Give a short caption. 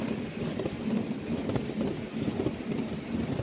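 Miniature railway train running along its track, its wheels rattling over the rails.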